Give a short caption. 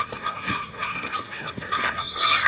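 A group of southern black-backed gulls calling over and over, many short rising-and-falling cries overlapping, as they are fed fish scraps.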